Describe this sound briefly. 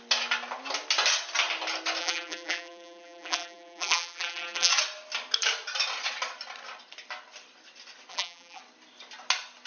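Loose sheet steel being worked into a car's floor pan.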